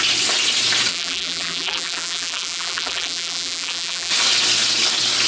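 Italian sausages sizzling steadily in a hot frying pan, with occasional light clicks of metal tongs against the pan as the links are turned.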